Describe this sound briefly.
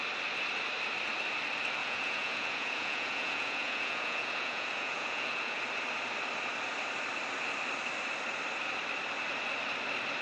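Tugboat engine room with its main diesel engine, about 1,500 horsepower, running: a deafening, steady din that does not change.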